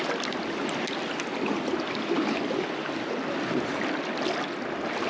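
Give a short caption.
Small sea waves lapping and sloshing against a rocky, weed-covered shoreline.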